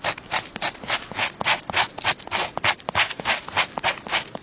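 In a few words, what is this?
scraping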